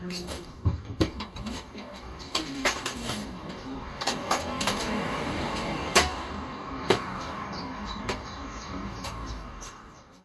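Irregular knocks and clicks as a homemade Thien baffle separator top is lifted and set onto a steel oil drum and fitted in place, the loudest knocks just after six and seven seconds in.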